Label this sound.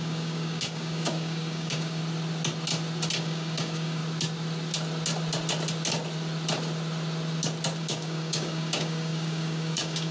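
clicking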